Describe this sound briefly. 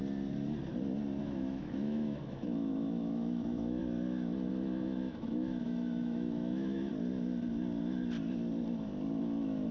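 KTM 300 XC single-cylinder two-stroke dirt bike engine being ridden on a trail, its pitch rising and falling over and over with the throttle.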